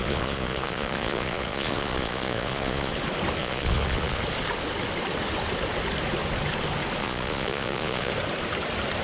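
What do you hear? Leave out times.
Shallow creek water running over a gravel bed, a steady rushing.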